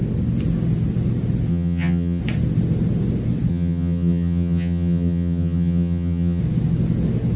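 A few faint, light clicks of small metal lock pins handled between the fingertips, over a steady low hum.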